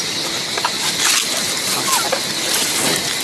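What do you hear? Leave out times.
Outdoor ambience: a steady faint hiss.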